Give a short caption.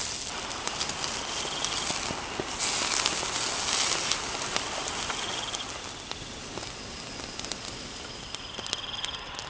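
Beef steak sizzling on a wire grill grate over a flaming charcoal fire, with sharp crackles and pops from the burning coals.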